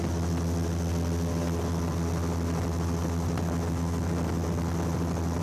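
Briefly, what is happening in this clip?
Airboat's engine and propeller running at a steady, loud cruising drone as the boat crosses open water.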